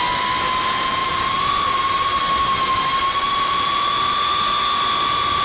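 GEPRC CineLog35 3.5-inch FPV drone's motors and propellers whining at a steady high pitch in cruising flight, rising slightly in pitch, over a constant rush of wind noise on the onboard camera.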